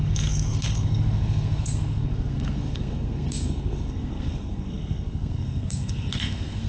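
Nail clippers snipping a baby monkey's toenails: about seven sharp, separate clicks, irregularly spaced a second or more apart.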